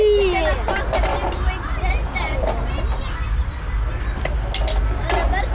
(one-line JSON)
{"title": "Utena, Lithuania, another kids playground", "date": "2021-05-16 16:20:00", "description": "Quarantine is still in action in Lithuania, however people are people and kids playgrounds are full of kids. Sennheiser ambeo headset recording.", "latitude": "55.50", "longitude": "25.60", "altitude": "102", "timezone": "Europe/Vilnius"}